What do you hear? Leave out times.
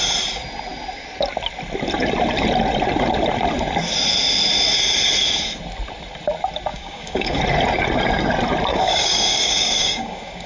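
A diver breathing underwater through a scuba regulator: a short hissing inhalation through the demand valve.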